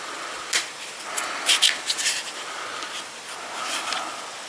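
Clear plastic hobby-knife blade dispenser being handled and fiddled open: a single sharp click under a second in, a short cluster of clicks and plastic rattles near the two-second mark, and soft rubbing of plastic under the fingers between them.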